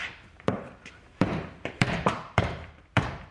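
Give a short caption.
DEWALT rolling tool bag being tipped on its casters and set down on a hard floor while its telescoping handle is pushed down: a string of about five sharp knocks and thuds.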